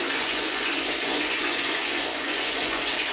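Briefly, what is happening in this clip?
Bath tap running steadily, water pouring into a filling bathtub.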